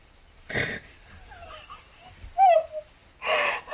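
A person's breathy gasps: one about a second in and a louder one near the end, with a short falling vocal sound between them.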